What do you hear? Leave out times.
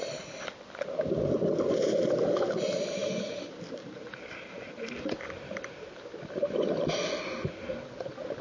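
Scuba diver breathing through a regulator, heard through an underwater camera housing.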